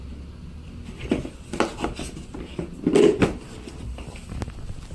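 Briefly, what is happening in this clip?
Handling noise from a hard plastic power-tool carrying case: a few short knocks and scrapes as it is moved and laid down.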